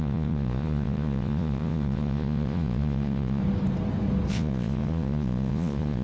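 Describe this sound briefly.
Turbofan engine and airflow noise inside an airliner cabin on approach to landing: a loud, steady low rumble.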